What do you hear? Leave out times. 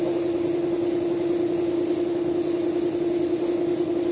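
Air compressor motor running with a steady hum while a compressed-air paint spray gun hisses in long passes, cutting out briefly a few times as the trigger is released; a further coat of paint is being sprayed on to build thickness.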